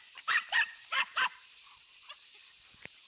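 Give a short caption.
Dog barking.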